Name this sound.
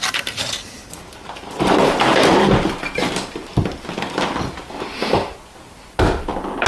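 hatchet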